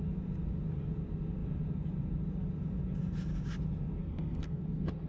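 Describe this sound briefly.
Airbus A320 cabin noise while taxiing: the steady low drone of the jet engines near idle under a rumble from the taxiway, with a few light clicks.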